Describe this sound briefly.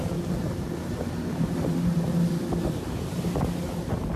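Yamaha outboard motor running steadily at speed as the boat planes, over the rush of the wake and water against the hull.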